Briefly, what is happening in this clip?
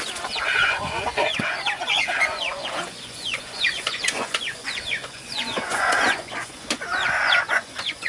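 A flock of chickens clucking, with many short calls overlapping one after another all the way through.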